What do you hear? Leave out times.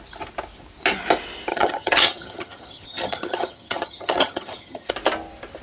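Irregular clicks and light knocks of a hand screwdriver and plastic parts being handled while fasteners on a motorcycle's plastic air-filter housing are refitted, with brief rustles between them.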